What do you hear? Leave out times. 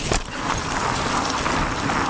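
Electric mountain bike being ridden downhill on a trail: steady wind and tyre noise with scattered knocks and rattles from the bumps.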